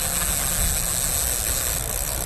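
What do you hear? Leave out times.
Fixed-spool fishing reel being wound in, its gears ratcheting as a hooked catfish is played.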